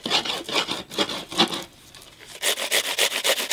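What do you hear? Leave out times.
Hands rubbing and kneading salted chopped greens against a glazed clay bowl, in bouts of quick scratchy strokes with short pauses.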